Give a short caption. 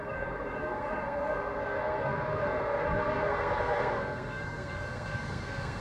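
Norfolk Southern GE C40-9W diesel locomotive sounding its multi-note air horn in long blasts.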